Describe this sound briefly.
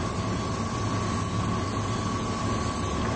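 Cam grinding machine rough-cutting a lobe on a hard-steel billet 5.9 Cummins camshaft under flowing coolant: a steady hum with a constant whine and a strong high hiss.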